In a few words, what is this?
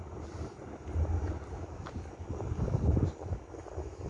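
car horn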